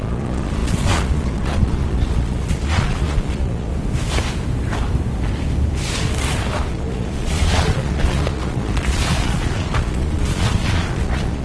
grass noises
walking on grass
ambience, field-recording, grass